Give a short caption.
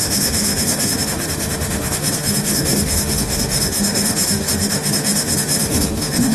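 Colored pencil shading on drawing paper.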